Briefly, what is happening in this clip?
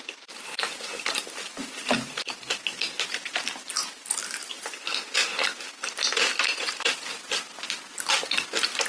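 Close-miked chewing of a powdered-sugar cream donut.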